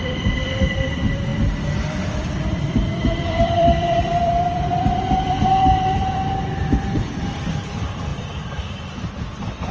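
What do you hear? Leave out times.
Southern Class 377 Electrostar electric multiple unit accelerating along the platform.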